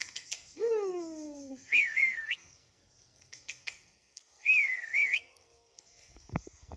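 A person whistling to call dogs: three short whistles a couple of seconds apart, each wavering up and down around the same high pitch. About half a second in, a drawn-out call falls in pitch, and near the end there is a dull thump.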